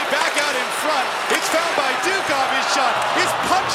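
Ice hockey game sound: a din of many arena voices, with sharp clacks of sticks and puck on the ice and boards scattered through it.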